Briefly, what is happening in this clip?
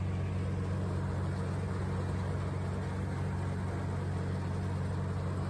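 Ford 4610 tractor's diesel engine running steadily at a constant speed, pulling the mower through the hay.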